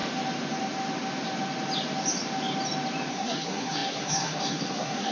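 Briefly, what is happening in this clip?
Electric air blower running steadily, a constant whine over a rushing of air, as it pumps air into a vinyl inflatable bouncy castle.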